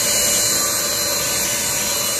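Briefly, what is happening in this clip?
Voar Force D14 cordless stick vacuum running with its brush nozzle, sucking up fine wood dust from a shelf: a loud, steady high-pitched motor whine over rushing air.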